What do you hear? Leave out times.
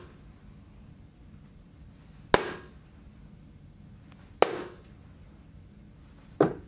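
Magnetic darts striking a magnetic dartboard one throw at a time.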